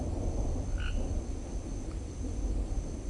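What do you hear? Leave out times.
Night chorus of insects trilling in a steady, pulsing high rhythm.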